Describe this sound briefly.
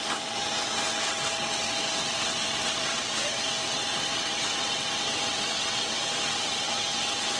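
Steady, loud rushing noise at a working house fire: hose streams spraying and fire engine pumps running.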